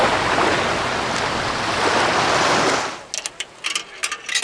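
A steady rushing ambient noise that drops away about three seconds in. It is followed by a scatter of short, sharp crackles and clicks before the sound cuts out.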